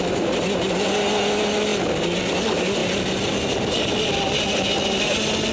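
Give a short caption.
Racing kart engine heard from on board, running hard with its pitch falling and rising as the kart slows and accelerates around the circuit.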